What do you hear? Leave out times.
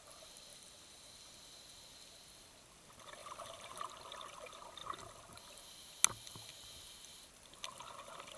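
Scuba diver breathing through a regulator underwater.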